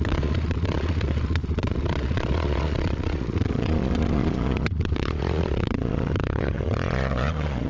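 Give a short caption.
Yamaha Raptor 660 quad's single-cylinder engine running under way.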